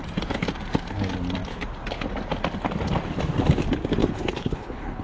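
Fish flapping and slapping in a keepnet and weigh sling as the catch is handled: a rapid, irregular patter of wet slaps and knocks.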